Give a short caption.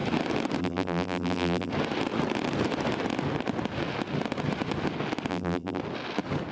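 Aerial fireworks display: many shells bursting and crackling at once in a dense barrage.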